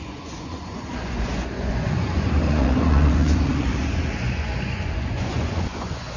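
Road traffic: a car passes, loudest about three seconds in, with wind rumbling on the microphone.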